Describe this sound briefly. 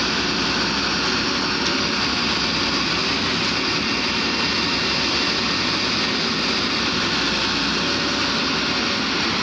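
Volvo wheeled excavator's diesel engine running steadily, heard close by.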